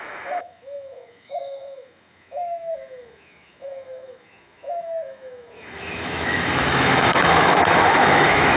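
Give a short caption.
A dove cooing outdoors.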